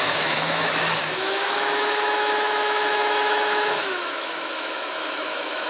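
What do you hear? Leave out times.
Electric hand mixer (Cuisinart) running, its beaters whipping thickened instant pudding in a glass bowl.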